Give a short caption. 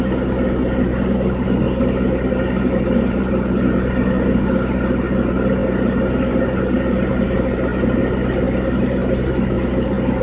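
Steady drone of a squid-fishing vessel's machinery running: an even, low hum made of several steady tones.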